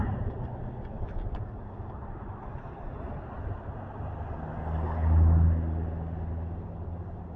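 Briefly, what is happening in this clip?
Street traffic.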